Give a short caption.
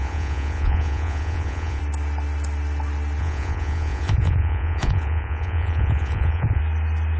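A steady low hum.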